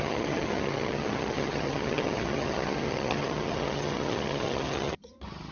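Monsoon-swollen stream rushing over rocks as white water: a steady, loud rush that cuts off suddenly about four and a half seconds in.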